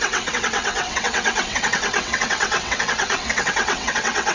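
A 12-valve Cummins inline-six diesel being cranked over by its starter on its first start-up, turning over in a fast, even rhythm without yet catching.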